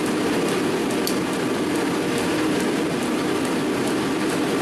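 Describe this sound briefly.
A metal lathe running steadily while a small twist drill in the tailstock chuck drills a hole through hex bar stock spinning in the chuck.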